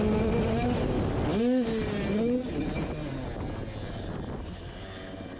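KTM supermini dirt bike's two-stroke engine at high revs, dipping and climbing back up in pitch briefly about one and a half seconds in. Then the engine note drops and fades away over the last few seconds, under a steady rush of wind on the microphone.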